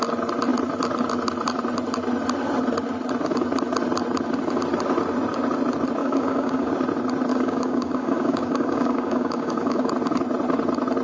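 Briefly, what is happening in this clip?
Ducati Hypermotard's V-twin engine running steadily while the motorcycle is ridden along a dirt forest track, its pitch holding nearly even throughout.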